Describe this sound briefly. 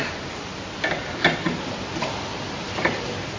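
Irregular metal knocks and clinks from front suspension parts being handled and turned by hand, about seven in all.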